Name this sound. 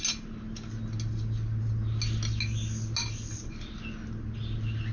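chopsticks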